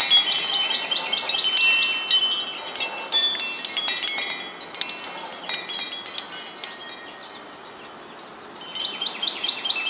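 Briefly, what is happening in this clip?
Wind chimes ringing in the wind.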